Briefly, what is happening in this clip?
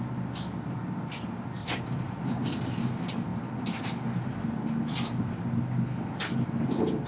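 Highway guardrail roll forming machine running: a steady motor and drive hum with frequent metallic clicks and knocks as the punched steel strip feeds through the forming rollers.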